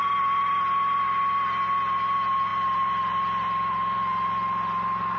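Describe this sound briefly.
2001 GMC Sierra's 4.8-litre V8 idling faintly.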